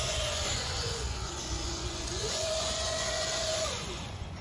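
Electric whine of an RC crawler truck's Castle 1412 3200KV brushless motor and gearbox, running on a 3S LiPo in low gear. The pitch holds high, drops to about half about two seconds in as the throttle eases, climbs back up and holds, then winds down near the end.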